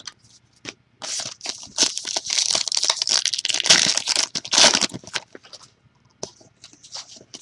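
Trading-card pack wrapper being torn open and crinkled by hand, loudest about four and five seconds in, then a few light clicks as the cards are handled.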